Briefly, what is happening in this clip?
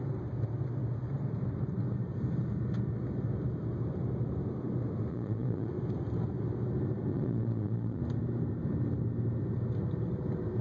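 Car driving on a snow-packed road, heard from inside the cabin: a steady low rumble of engine and tyres.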